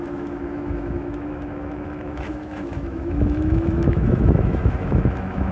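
E-bike motor whining steadily, its pitch rising a little about three seconds in as the bike speeds up. Wind buffeting the microphone grows louder over the second half.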